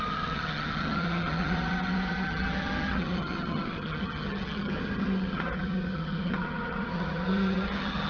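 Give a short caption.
Legends race car's Yamaha four-cylinder motorcycle engine heard from inside the cockpit while racing.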